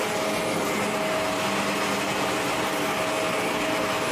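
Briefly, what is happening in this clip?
Upright bagless vacuum cleaner running steadily with a constant motor whine as it is pushed across a plush rug.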